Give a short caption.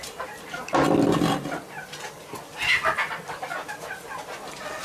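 Chickens clucking and calling, amid repeated sharp knocks and clinks.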